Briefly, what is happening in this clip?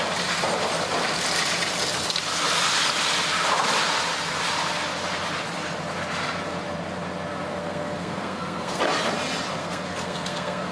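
Demolition excavator's hydraulic grab crushing the concrete of a high-rise apartment block, with rubble crashing down in repeated surges and a few sharp knocks, over the steady hum of the machine's engine.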